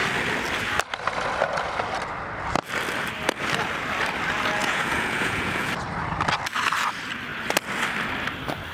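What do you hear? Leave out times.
Inline skate wheels rolling over concrete paving, a steady rough rolling noise broken by frequent sharp knocks and clacks from bumps, joints and landings.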